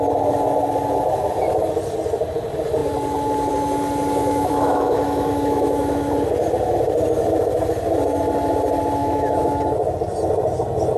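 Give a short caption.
Radio-controlled model truck's electric drive motor and gearbox running as it crawls over grass.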